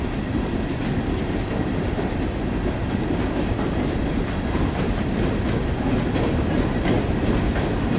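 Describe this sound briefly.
A freight train of empty steel coal cars rolling past, with the steady rumble of the cars and wheels clacking over rail joints.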